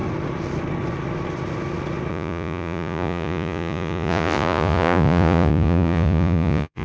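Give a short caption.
Motorcycle engine running steadily under way, with wind and road noise on the microphone.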